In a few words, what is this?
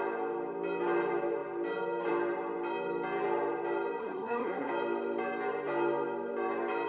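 church bell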